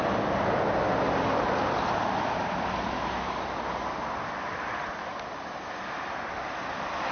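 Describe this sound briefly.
Lamborghini Gallardo LP550-2's V10 engine revving as the car is driven around.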